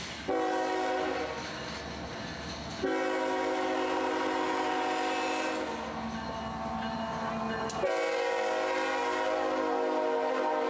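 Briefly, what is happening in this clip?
Canadian Pacific freight locomotive's air horn sounding in four long blasts, the first three almost back to back and the last after the locomotive has gone by. Under the horn, the locomotive and a long string of covered hopper cars rumble and clatter steadily past on the rails.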